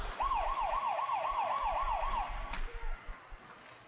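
Ice rink scoreboard siren warbling up and down about five times a second for about two seconds, sounding the end of the game as the clock runs out in the third period. A sharp click follows shortly after it stops.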